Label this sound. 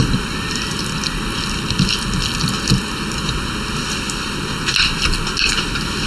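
mortar and pestle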